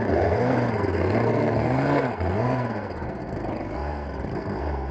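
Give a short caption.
Racing kart engine heard from on board the kart, revving up and down over and over as the driver accelerates and lifts off through the turns.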